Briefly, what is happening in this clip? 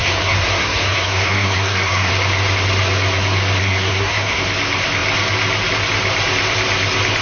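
Band sawmill running with its blade cutting lengthwise through a mahogany log: a steady machine hum under the blade's continuous noise in the wood.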